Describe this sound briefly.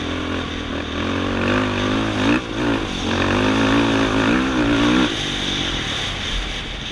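The engine of an off-road racing machine, heard from its own onboard camera, revving up and down again and again as it is ridden hard over a dirt track.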